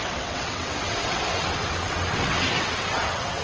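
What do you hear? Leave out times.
Steady rushing noise of a large, echoing car wash hall.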